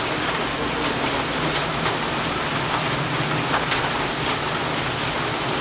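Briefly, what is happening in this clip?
Steady rain falling, with scattered sharp drips and drop hits.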